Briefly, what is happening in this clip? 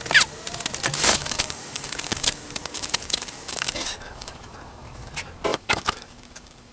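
Blue painter's tape pulled off the roll in quick crackling strips and pressed onto the ends of quartz windowsill pieces.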